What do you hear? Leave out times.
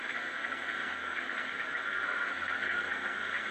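Tracked snow-trail groomer's engine running steadily under load as it tows a grooming drag through snow, its low note rising and falling a little, under a loud steady high-pitched rushing noise.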